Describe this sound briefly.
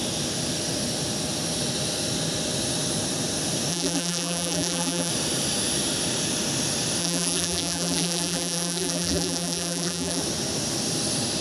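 Steady jet-turbine whine over a continuous rushing noise.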